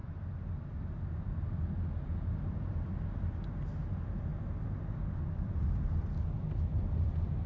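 Car cabin noise: a steady low rumble of engine and road heard from inside the car.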